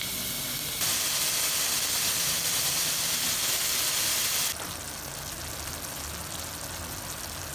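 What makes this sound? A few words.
frying food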